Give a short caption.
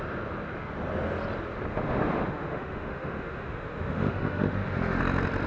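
Motorcycle engine running steadily under wind and road noise while riding in traffic.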